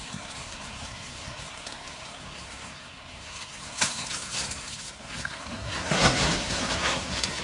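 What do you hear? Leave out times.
Concrete stave silo collapsing: a few sharp cracks.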